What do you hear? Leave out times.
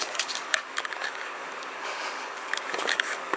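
A dachshund jumping and scrabbling on a wooden floor while it plays for a stick toy: scattered light clicks and taps at irregular intervals, over a faint steady room hum.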